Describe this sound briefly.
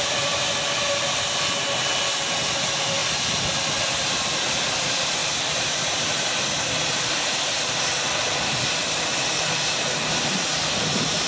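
Airbus A321 jet engines whining steadily at taxi power.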